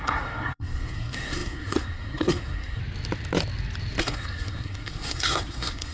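A knife cutting through a watermelon, the rind giving scattered sharp cracks and clicks, about six in all, over a steady low rumble.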